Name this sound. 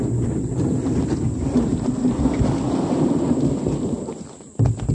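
kayak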